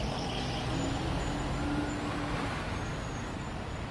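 Steady low background rumble of distant road traffic, with a faint brief hum in the middle.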